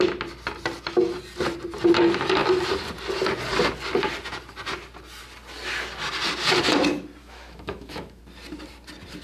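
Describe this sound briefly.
Wooden tambour slats of a small rolltop desk scraping and clicking in their grooved channel as the tambour is pushed up and down by hand, in several separate strokes. Wood rubs on wood where the fit is tight in spots.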